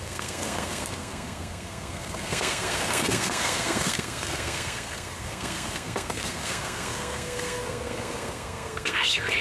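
Hushed whispering between people close to the microphone, with soft rustling and a few short clicks, the busiest stretch a little after the middle.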